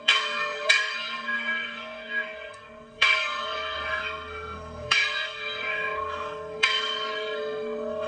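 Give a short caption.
Church bell tolling the first call to Sunday mass.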